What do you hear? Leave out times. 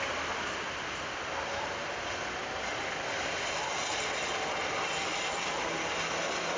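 Street traffic: cars driving past close by and a T8M-300 tram rolling past on its tracks.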